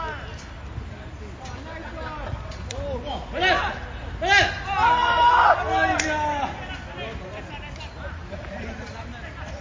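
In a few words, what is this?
voices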